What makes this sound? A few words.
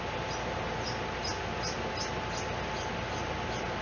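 room tone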